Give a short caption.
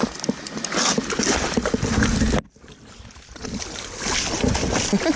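Water splashing and rustling as a small hooked steelhead is drawn through shallow water to the bank, with knocks and clothing rubbing against the body-worn camera as the angler handles the centerpin rod and reel.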